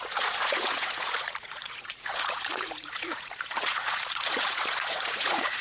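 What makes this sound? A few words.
water splashing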